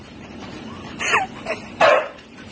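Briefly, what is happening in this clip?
A husky barking and yipping at a cat.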